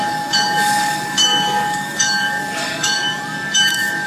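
Steam locomotive's bell ringing in a steady rhythm, a struck metallic ring a little more than once a second, each strike dying away before the next.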